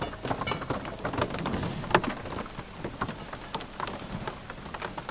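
Rain pattering on a campervan, heard from inside: a steady hiss with many irregular sharp drop strikes. It cuts off suddenly near the end.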